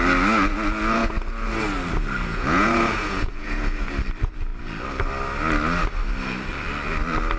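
Motocross bike engine heard from the rider's helmet camera during a race, revving hard and falling back several times in pitch as the throttle is opened and closed through the turns and jumps.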